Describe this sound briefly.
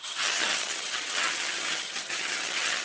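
Packaging rustling and crinkling as a delivery parcel is unwrapped by hand.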